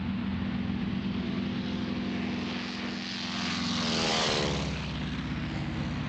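Single-engine radial-engine propeller warbird passing low along the runway. Its engine drone swells to its loudest about four seconds in, and the pitch drops as it goes by.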